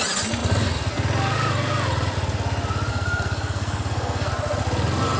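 Yamaha MT-15 V3's 155 cc single-cylinder engine started on the electric starter, catching within about half a second, then idling with a steady, rapid low pulse.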